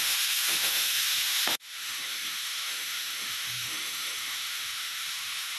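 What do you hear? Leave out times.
Oil sizzling steadily in a frying pan as tomatoes, onions and cubes of raw banana fry, with a wooden spatula stirring through them. The sizzle cuts out for a moment at a few points.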